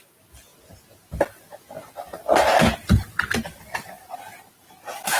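Cardboard blaster box being handled and opened by hand: light taps and scrapes, a louder rustle about two and a half seconds in followed by a low thump, and more rustling near the end.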